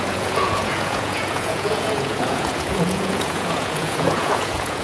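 Heavy rain falling steadily, an even hiss of rain on the water and ground, with faint voices in the distance.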